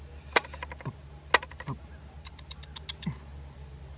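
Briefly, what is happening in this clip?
Metal hand tools (a hand-saw blade and a screwdriver) clinking and tapping as they are picked up and laid on a wooden board: a run of light clicks.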